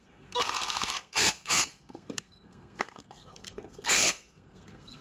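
Cordless drill run in short trigger pulls: a half-second buzzing run about half a second in, then a few brief bursts and clicks, and another short loud burst about four seconds in.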